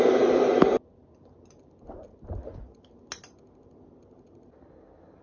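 Handheld hair dryer blowing steadily, cut off sharply about half a second in. Then faint rustles and a single sharp click.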